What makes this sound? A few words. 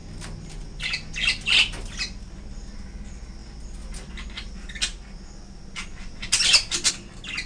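budgerigar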